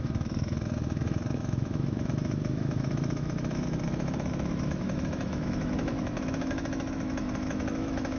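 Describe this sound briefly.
Yamaha YZ125X two-stroke motocross engine running hard under racing load, the revs rising and falling with throttle and gear changes.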